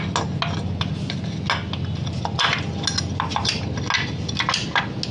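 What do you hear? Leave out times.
Small chrome motorcycle trim parts and cap nuts clinking and tapping against each other as they are handled and fitted by hand: a string of irregular light metallic clicks.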